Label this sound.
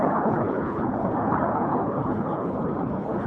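jet aircraft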